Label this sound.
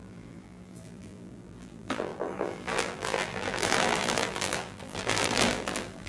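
plastic bag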